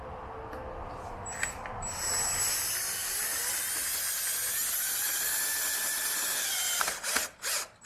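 Cordless drill driving a screw into a side skirt overlay: the motor runs steadily for about five seconds, its pitch creeping up, then breaks into a quick run of sharp clicks near the end.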